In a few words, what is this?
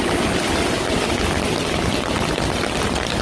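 rain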